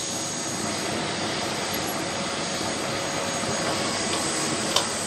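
Steady rushing noise with one sharp click about five seconds in.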